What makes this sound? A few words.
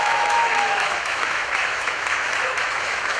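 audience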